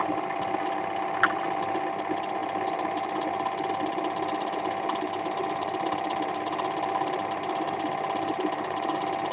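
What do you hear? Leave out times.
Standard 8mm cine projector running steadily: a motor hum under the rapid, even clatter of the film transport, with a few faint clicks.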